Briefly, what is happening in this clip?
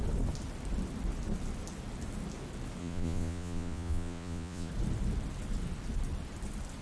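Steady rain falling, with two rolls of thunder.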